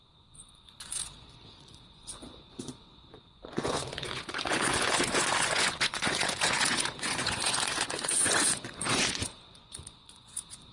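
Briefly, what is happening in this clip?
50p coins clicking and clinking against each other in the hands as they are handled and sorted one at a time, with light sharp clicks.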